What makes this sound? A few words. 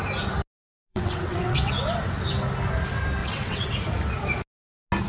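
songbird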